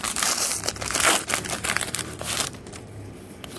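Foil wrapper of a hockey card pack crinkling loudly as it is torn open and pulled off the cards. It stops about two and a half seconds in, leaving a few faint clicks of cards being handled.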